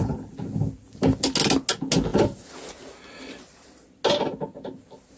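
Ratchet wrench clicking in short irregular runs, with a few small metal knocks, as a diesel fuel injector's nozzle nut is tightened down. The clicks bunch up about a second in, then two single knocks follow later.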